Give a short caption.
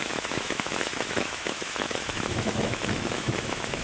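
Rain falling, a dense steady patter of drops that fades in over the first moment.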